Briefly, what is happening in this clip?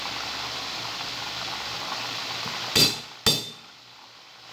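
Kitchen knife striking a thick wooden chopping board in short groups of two or three sharp knocks while chopping garlic, over a steady hiss of chicken wings frying in oil.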